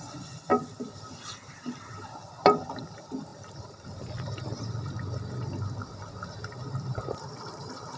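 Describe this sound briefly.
Tomato-masala gravy with potato chunks bubbling and simmering in a metal pan, with a few sharp knocks and clicks as the potatoes are stirred in.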